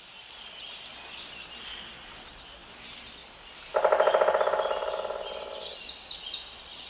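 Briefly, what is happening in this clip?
Forest ambience of small birds chirping fades in after a moment of silence.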